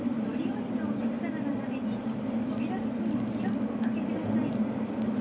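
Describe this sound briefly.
Fukuoka City Subway 3000-series linear-motor train heard from the cab, running through a tunnel.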